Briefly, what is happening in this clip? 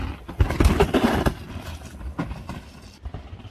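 Downhill mountain bike riding on a muddy trail: a rush of wind and tyre noise with bursts of rattling and clattering over bumps, broken off suddenly a few times.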